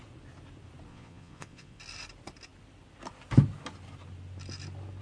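Light clicks and scrapes of multimeter test probes being handled and touched to the wire legs of a small zener diode on a wooden bench, testing it on diode setting, with a soft thump nearly three and a half seconds in.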